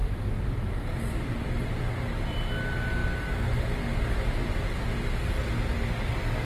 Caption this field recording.
MRT station, On the platform waiting, (Sound and Taiwan -Taiwan SoundMap project/SoundMap20121129-13), Binaural recordings, Sony PCM D50 + Soundman OKM II